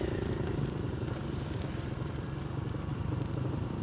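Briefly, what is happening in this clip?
Motorcycle engine running steadily while riding, with road noise.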